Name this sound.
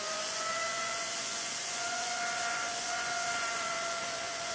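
fidget spinner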